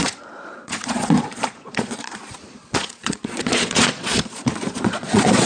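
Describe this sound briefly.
A cardboard box being opened by hand: flaps and packing material rustling, crinkling and tearing in irregular bursts.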